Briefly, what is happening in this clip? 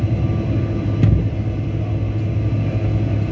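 Cabin noise of a Bombardier CRJ-900 in its climb after takeoff: a steady drone from its two rear-mounted General Electric CF34 turbofans and the rushing air, heard from inside the cabin.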